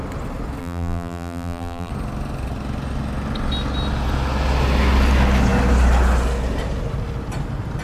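Road traffic rumble: a heavy vehicle goes by on the road, its engine and tyre noise swelling to a peak about five and a half seconds in and then fading.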